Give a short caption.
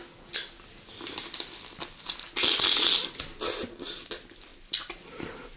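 Close-miked mouth sounds of eating a raw lemon.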